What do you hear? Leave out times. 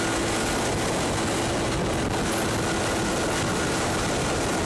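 Scooter riding at a steady cruise: the small engine runs with a steady whine that drifts slightly in pitch, under a constant rush of wind noise.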